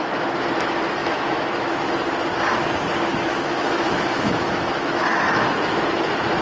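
A Scammell Commander tank-transporter tractor unit, with its Rolls-Royce CV12 diesel engine, idling steadily with a low hum. Short louder bursts sound about two seconds in and again about five seconds in.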